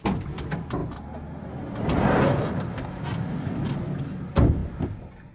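People clambering out of the back of a van: a van's sliding side door rolls open with a rumble, bodies bump against the panels, and there is one heavy thud about three-quarters of the way through.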